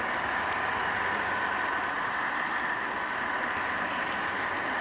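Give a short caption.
O-gauge model train rolling along three-rail ScaleTrax track: a steady mechanical whir with a faint high whine and a few sharp clicks.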